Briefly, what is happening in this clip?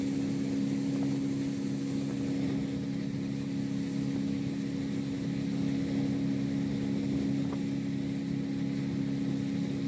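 Small aluminium boat's motor running steadily under way at an even speed, a constant low drone with a hiss of water and wind over it.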